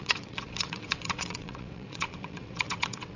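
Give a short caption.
Keys of a Motospeed CK61 mechanical keyboard pressed in fast runs of clicks, with short pauses between the runs, recorded with the microphone right at the keyboard.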